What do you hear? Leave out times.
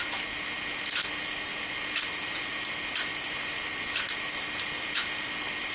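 Home-made hot-wire foam cutter at work, drawing its heated wire through a styrofoam block.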